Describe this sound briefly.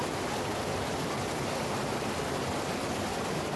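River whitewater pouring over a rock ledge and through rapids: a steady, unbroken rushing of water.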